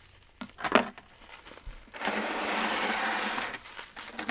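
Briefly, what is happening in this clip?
Metal costume-jewelry brooches being handled.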